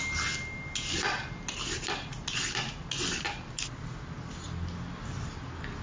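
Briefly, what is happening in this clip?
A vegetable peeler scraping down a cucumber's skin in quick strokes, about eight scrapes in a row.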